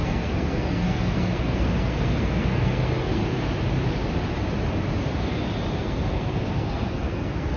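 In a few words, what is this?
traffic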